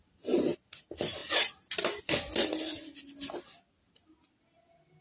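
Pencil scratching on drawing paper along a plastic set square in several short strokes, with small taps and scrapes as the drafting tools are handled. It lasts about three seconds, then stops.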